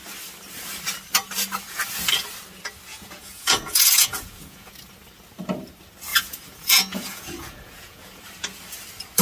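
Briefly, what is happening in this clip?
Ratchet and socket working a torch-heated, rusty exhaust bolt on a 1948 Ford F5 engine: scattered metal clicks and rasps.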